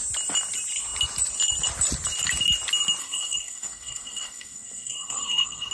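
Footsteps swishing through long grass, with repeated high-pitched chirping over them.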